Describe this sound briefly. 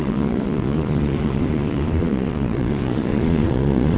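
Rough storm-swell surf breaking and washing up the beach, with wind rumbling on the microphone.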